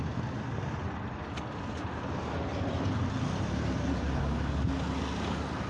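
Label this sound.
motorcycle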